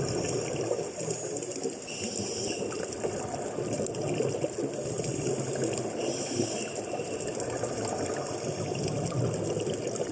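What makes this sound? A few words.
flooded camera housing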